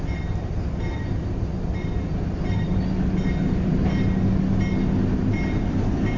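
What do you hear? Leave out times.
Diesel switcher locomotive pulling a passenger train, approaching and passing close by, its engine rumble growing steadily louder.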